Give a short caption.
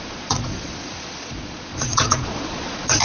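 A handful of faint, scattered clicks of keys and trackpad on a Surface Book 2 laptop, in near silence.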